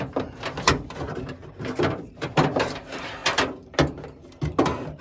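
A Honda Element's cable-driven window regulator, its metal track and cables, clattering and scraping against the door's sheet-metal inner panel as it is worked out through the access hole. The sound is a busy, irregular run of clanks, clicks and rubs.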